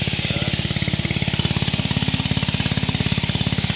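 Engine of a pond-dewatering water pump running steadily, an even rapid thumping of about a dozen beats a second.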